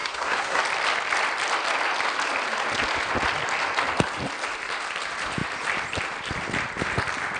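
Audience applauding steadily. Partway through, a few dull knocks come from a clip-on lapel microphone being handled.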